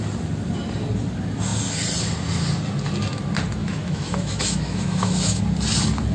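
Pen drawing on paper: a few short scratchy strokes, with a brief tap as the plastic ruler is set down, over a faint steady low hum.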